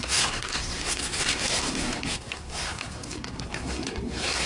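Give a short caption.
Sheets of paper rustling and crinkling as they are handled and leafed through, in short scattered rustles.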